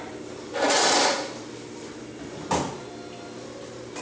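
Electric potter's wheel running with a steady hum while a rib scrapes against the side of a spinning stoneware vase; the loudest scrape comes about a second in, and a sharper one follows near three seconds.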